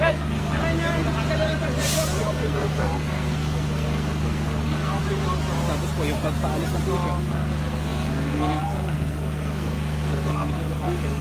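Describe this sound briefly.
Indistinct voices of people talking over a steady low engine hum.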